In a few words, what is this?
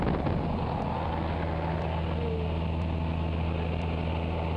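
light aircraft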